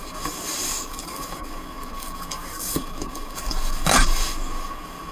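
Trading cards being handled with gloved hands: faint rustling under a faint steady hum, then one sharp snap about three and a half seconds in as a card is moved quickly.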